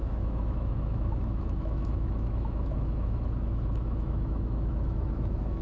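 Fishing boat's engine running steadily with a low rumble, with a few short knocks from handling on deck.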